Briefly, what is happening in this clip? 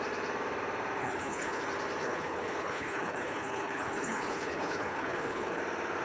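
Steady rushing noise that holds at an even level.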